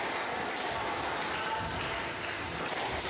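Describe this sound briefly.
Squash rally in a large hall: the ball is struck by rackets and smacks off the court walls, with players' quick steps on the court floor, over a steady background of hall and crowd noise.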